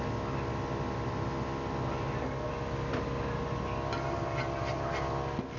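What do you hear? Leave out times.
Kitchen exhaust fan running loudly, a steady hum with rushing air, over egg sizzling in a square omelette pan.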